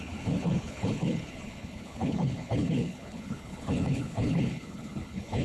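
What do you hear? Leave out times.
Railcar wheels clacking over rail joints: a steady rumble broken by repeated knocks, mostly in close pairs, as the wheelsets cross each joint.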